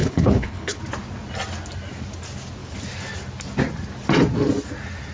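Handling knocks on a wooden workbench: a couple of clunks about half a second to half a second in as an electric motor on its sheet-metal mount is moved and set down, then another cluster of knocks and rubs around three and a half to four and a half seconds in.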